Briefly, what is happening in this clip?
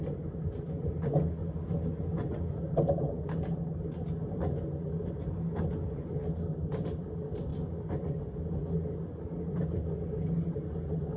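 Electric tram running along the track: a steady motor and gear hum, with irregular clicks and knocks from the wheels on the rails.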